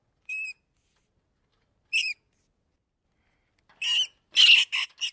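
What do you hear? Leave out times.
Rats squeaking: short, high-pitched squeaks in scattered pairs and triplets.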